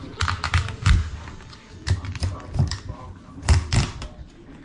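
Knife cracking and crunching through a spiny rock lobster's shell on a wooden chopping board: irregular clusters of sharp cracks and clicks, loudest about half a second in and again about three and a half seconds in.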